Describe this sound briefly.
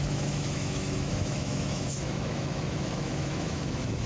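Mitsubishi Fuso truck's diesel engine running under way, heard from inside the cab over steady road noise.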